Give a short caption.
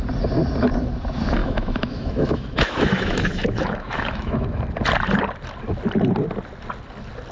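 Strong wind buffeting an action camera's microphone, with water rushing and splashing against a windsurf board planing through choppy sea.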